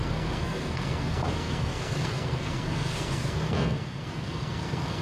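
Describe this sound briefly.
Truck engine idling with a steady low rumble.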